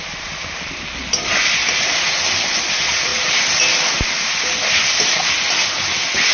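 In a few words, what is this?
frying food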